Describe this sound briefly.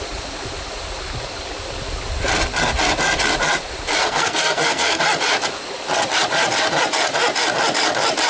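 A hand saw cutting through wood in quick, even back-and-forth strokes.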